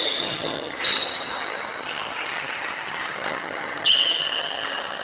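Table tennis ball hits, sharp high-pitched pings of the celluloid ball off bats and table, a few near the start and the loudest about four seconds in, over the steady hubbub of a sports hall with other matches going on.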